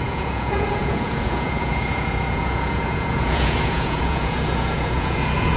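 R188 subway train pulling slowly into a station: a low rumble with a steady high whine, growing slightly louder, and a brief hiss about three and a half seconds in.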